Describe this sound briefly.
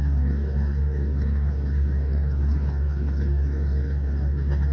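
Zetor 6211 tractor's four-cylinder diesel engine running at steady revs while driving, a constant loud low drone with no change in pitch.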